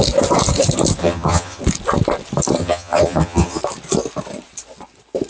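Diamond painting canvas with its plastic cover film crinkling and crackling as it is rolled backwards, a dense run of crackles that thins out near the end.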